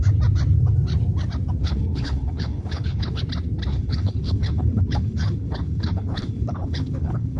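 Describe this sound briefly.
Chukar partridges calling in rapid runs of short clucking notes.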